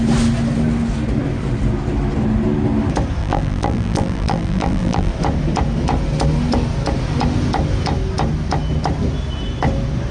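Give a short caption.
Meat cleaver chopping roast pork belly on a round wooden chopping block.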